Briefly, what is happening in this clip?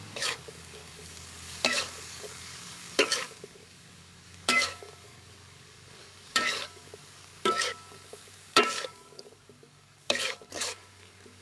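Metal spatula scraping and knocking against a metal wok while stir-frying shrimp and cauliflower, with food sizzling underneath.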